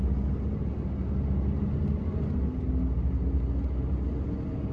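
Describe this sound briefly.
Mercedes-Benz O405NH bus engine heard from inside the cabin, idling steadily while the bus stands still.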